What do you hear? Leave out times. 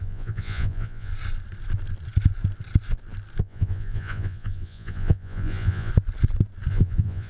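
Skiing fast down a mogul run heard on a GoPro camera's microphone: a steady rumble of wind and ski noise, broken by frequent irregular knocks and thuds as the skis hit the bumps.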